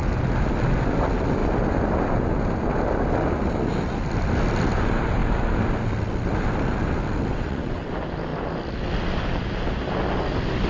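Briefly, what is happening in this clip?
Model Spitfire heard from its onboard camera: a steady rush of airflow and motor noise in flight.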